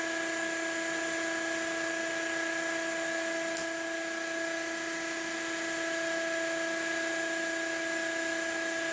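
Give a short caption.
Dust-extraction vacuum on a CNC router's dust boot running with a steady whine.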